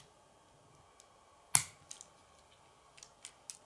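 Plastic K'nex rods and connectors clicking together as a model is assembled by hand: one sharp snap a little under two seconds in, then several lighter clicks near the end.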